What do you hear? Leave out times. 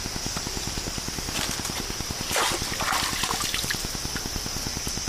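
A hand splashing in shallow stream water beside a water pipe.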